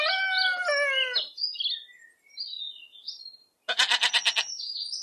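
Sheep bleating with birds chirping between the calls: a long bleat falling in pitch at the start, then quavering bleats about four seconds in and again near the end.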